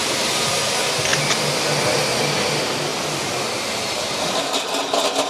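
Steady, loud rushing noise of machinery in an aluminium fabrication hall, with a faint low hum under it and a quick patter of clicks near the end.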